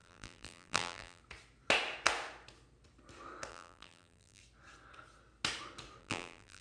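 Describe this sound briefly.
Open hands slapping and patting a freshly shaved face wet with alcohol aftershave: a quick, irregular run of sharp smacks.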